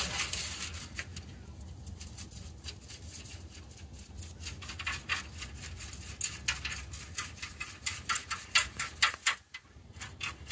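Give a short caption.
A rabbit chewing dry hay: quick, fine crunching and snipping of grass stems, going on steadily.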